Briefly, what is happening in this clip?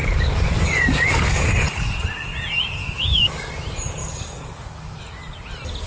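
Birds singing.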